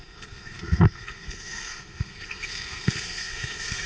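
Plastic saucer sled sliding down over snow, its scraping hiss growing louder as it comes closer in the second half. A single sharp thump about a second in.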